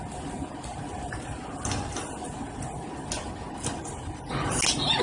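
Eating sounds at the table: scattered small clicks and crackles of king crab leg shells being picked apart by hand and with a fork, with one sharp click about four and a half seconds in.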